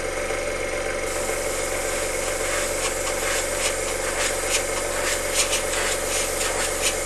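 Airbrush compressor running with a steady hum, while the airbrush sprays paint with a hiss in short spurts, starting about a second in.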